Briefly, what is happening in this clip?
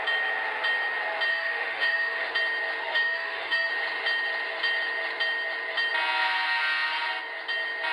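Sound-equipped HO scale EMD F7 model locomotive's small onboard speaker playing a diesel engine sound.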